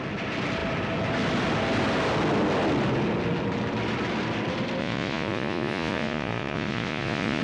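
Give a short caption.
Dubbed battle soundtrack.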